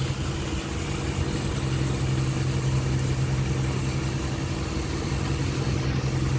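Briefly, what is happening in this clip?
Ferry engine running steadily under way, a constant low hum, under an even hiss of water rushing along the hull.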